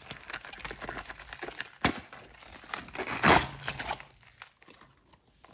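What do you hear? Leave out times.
Leaves being peeled by hand off a raw head of young cabbage: crisp rustling and crackling of the leaves.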